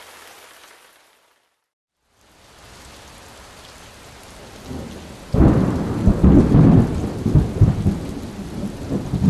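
Light rain as a faint steady hiss, cut to silence for about a second near one and a half seconds in. From about five and a half seconds in, loud irregular low rumbles and bumps on the microphone take over.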